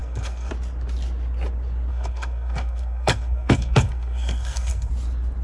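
Hands working on the lower dashboard trim around the steering column of a Mercedes-Benz W210: scattered light clicks and ticks, then three sharp knocks in quick succession a little over two and a half seconds in, over a steady low rumble.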